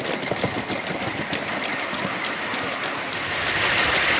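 5-inch gauge live-steam model of an LNER A4 locomotive running on its track: a rapid, rattling stream of clicks and beats with a steady hiss, getting louder about three and a half seconds in.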